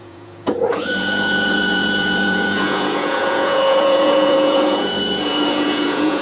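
Table saw switched on, its motor whining up to speed about half a second in. The blade then rips a thin strip off a board fed by push block, adding a loud hiss of cutting over the steady motor whine.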